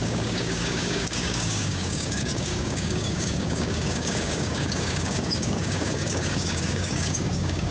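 Motor vehicle's engine running steadily on the move, with road and wind noise; its note drops a little about one and a half seconds in.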